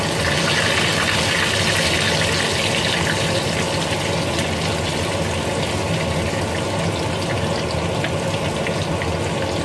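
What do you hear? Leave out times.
Noodles sizzling in a frying pan while being stirred, a steady hiss throughout.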